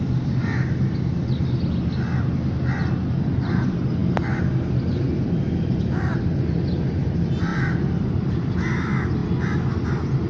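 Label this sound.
bird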